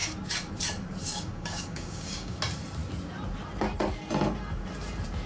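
Silicone spatula scraping brownie batter from a mixing bowl in quick strokes, about three a second, then three sharp knocks about three and a half seconds in as the bowl is put down on the table.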